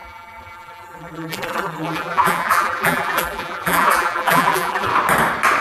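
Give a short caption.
Table tennis balls clicking in quick succession, struck by a TSP Hino-Carbon racket with tacky rubbers and bouncing on the table, in steady machine-fed practice.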